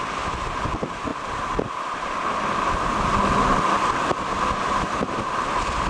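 Steady rushing wind noise on the microphone in a storm's wind, with a few faint knocks.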